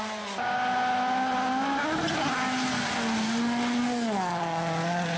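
Rally car engine running hard at high revs on a gravel stage, its pitch dipping and climbing again a few times as the driver lifts and shifts, over the hiss of tyres and spraying gravel.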